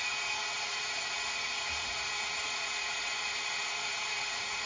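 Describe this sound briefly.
Handheld electric hairdryer running steadily: a rush of air with a steady high motor whine.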